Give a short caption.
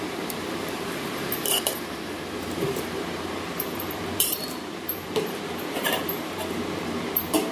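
Metal serving spoon clinking and tapping against a plate as cooked rice is spooned out.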